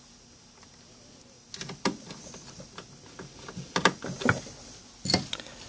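Light clicks and knocks of hands handling the open underside of a turntable. It is near quiet for about two seconds, then come a string of separate small taps, the loudest in the last couple of seconds.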